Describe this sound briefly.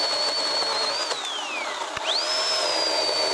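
Oregon 40V battery-powered electric chainsaw running and cutting through a log.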